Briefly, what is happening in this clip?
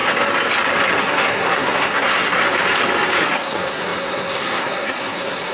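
Heavy demolition machinery running with dense, irregular clattering and knocking.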